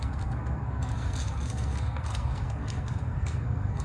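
A person chewing a soft cookie, with faint crinkles and clicks from its plastic wrapper, over a steady low rumble.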